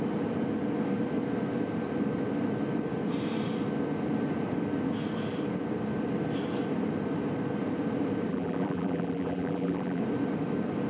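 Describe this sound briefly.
Cabin noise inside an Airbus A319-112 descending on approach: a steady roar of airflow and its CFM56 engines.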